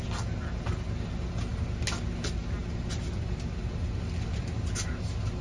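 Steady low engine rumble heard from inside a bus, with scattered light clicks and rattles.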